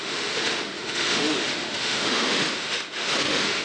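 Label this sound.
plastic sheeting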